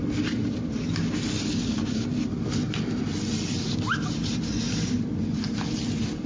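Hand wiping a white vinyl window frame and sill with a cleaning cloth, Windex and loosened mold coming off: faint rubbing and scuffing strokes, with a short rising squeak about three and a half seconds in. Under it runs the steady low hum of a bathroom exhaust fan.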